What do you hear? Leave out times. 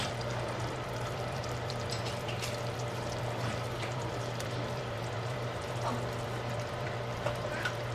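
Thick reduced glaze pouring from a pan through a metal mesh strainer into a bowl, with a few light clicks of utensils against the bowl.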